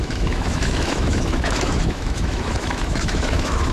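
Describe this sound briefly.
Mountain bike descending a dirt trail at speed: wind buffeting the microphone over tyre noise, with frequent knocks and rattles from the bike over rough ground.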